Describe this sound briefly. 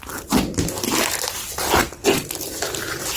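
Thick slime mixed with small foam beads being squeezed and kneaded by hand.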